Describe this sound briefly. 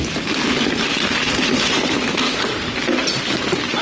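Mountain bike rolling along a dirt trail: a steady crackle of tyres over grit and small stones, with many small clicks and rattles.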